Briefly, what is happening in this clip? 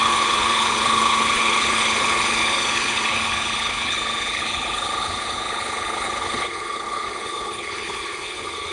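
Vevor 5-ton 12 V electric hydraulic car jack's motor-driven pump running steadily with a whine as it raises a car.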